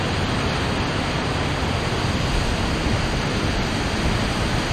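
Steady rush of a waterfall pouring down stepped rock ledges, heard up close.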